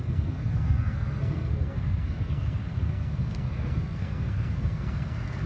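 Steady low outdoor rumble with faint voices in the background, easing slightly toward the end.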